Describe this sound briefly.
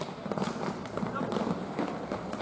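Inline hockey play in a reverberant rink: repeated sharp clacks and thuds of sticks and puck, with voices calling out.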